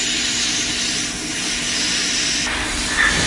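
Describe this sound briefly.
Heat gun blowing hot air, a steady hiss, shrinking heat-shrink tubing down over a soldered wire joint.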